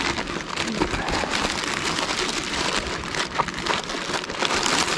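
Crinkly plastic wrapping crackling steadily as a packet of fudge is opened and handled.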